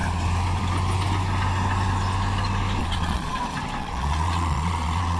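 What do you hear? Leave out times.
Heavy diesel engine of earthmoving machinery running hard under load.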